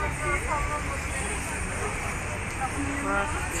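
Busy street ambience: a steady low rumble of traffic and urban noise with bits of background chatter from passers-by, and a woman's voice saying a word near the end.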